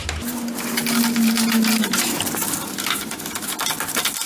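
Rapid, irregular metallic clicks and clinks of a worn roller chain and front sprocket being worked off the countershaft by hand. A steady low hum is also heard from about half a second to two seconds in.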